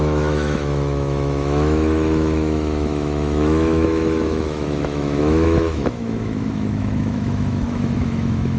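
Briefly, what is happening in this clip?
Yamaha Mio scooter with a built 215cc engine being ridden, its revs rising and falling as the throttle is worked.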